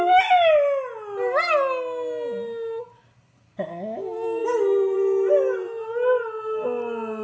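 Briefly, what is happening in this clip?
A beagle howling: two long howls that waver up and down in pitch.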